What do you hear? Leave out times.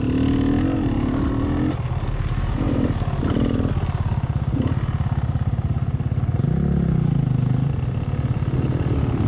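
Off-road motorcycle engines running at low revs.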